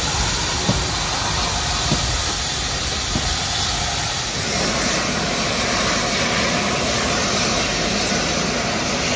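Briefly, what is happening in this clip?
Train of carriages hauled by a steam pannier tank engine rolling slowly past.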